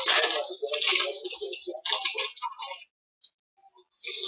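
Foil wrappers of hockey card packs being torn open and crinkled by hand, in irregular rustling bursts. There is a soft knock at the start, and a pause of about a second before the rustling resumes near the end.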